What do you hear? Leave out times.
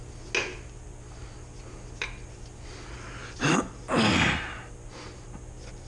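Metal engine parts and hand tools clinking and knocking as an engine's bottom end is taken apart: a few sharp single clinks spread out.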